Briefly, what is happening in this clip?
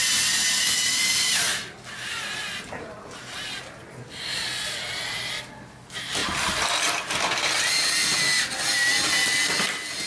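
LEGO Mindstorms robot at work.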